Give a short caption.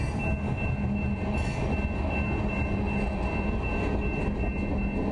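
Freight train tank cars and a gondola rolling past close by: a steady heavy rumble of steel wheels on the rails, with a thin high steady tone ringing over it and a few sharp knocks.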